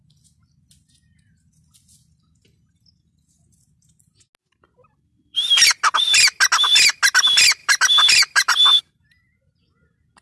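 Grey francolin calling: a loud run of about a dozen quick, shrill notes lasting some three seconds, starting about five seconds in and stopping abruptly.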